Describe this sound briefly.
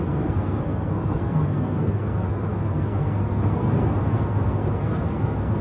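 A car driving at a steady road speed.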